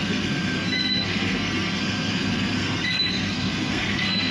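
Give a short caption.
Electric wall-mounted fireplace's control unit giving seven short, high beeps at irregular intervals as its settings are changed, over a steady low hum.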